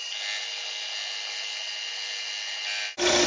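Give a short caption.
A 10x22 benchtop metal lathe spins a boring bar in its four-jaw chuck as a makeshift fly cutter, taking interrupted milling cuts from a metal block clamped in a vise on the cross slide. It gives a steady machining whir with several steady tones.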